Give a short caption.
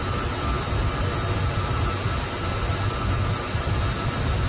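Brazing torch flame burning steadily on a copper refrigerant line as it is heated to braze in a ball valve: an even, low rushing noise with hiss over it.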